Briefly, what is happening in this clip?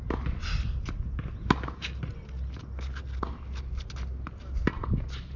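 Tennis rally on a hard court.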